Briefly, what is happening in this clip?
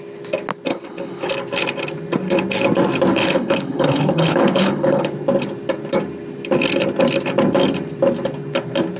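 Socket ratchet wrench clicking as it tightens the 12 mm rocker-arm bolts on a motorcycle cylinder head. After a quiet start there is a brief clatter of handling.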